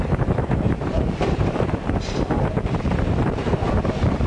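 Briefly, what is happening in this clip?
Wind buffeting the microphone at the open front of a moving train, over the steady low rumble of the train running along the track.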